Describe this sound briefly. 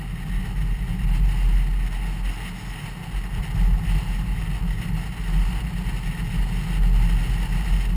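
Road and engine noise of a car driving along a country road: a steady low rumble with tyre and wind hiss.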